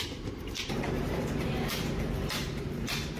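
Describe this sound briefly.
Commercial donut-making machinery running.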